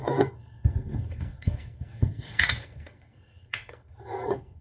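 A bottle and bar tools are handled on a kitchen counter: a few sharp clicks and knocks with two short bursts of rustling, one near the start and one near the end.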